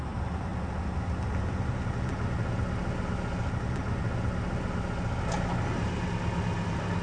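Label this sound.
car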